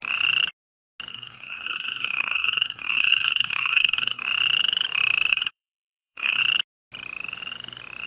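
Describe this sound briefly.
A frog calling.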